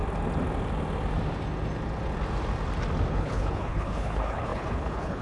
Berlin: Vermessungspunkt Maybachufer / Bürknerstraße - Klangvermessung Kreuzkölln ::: 27.11.2013 ::: 13:33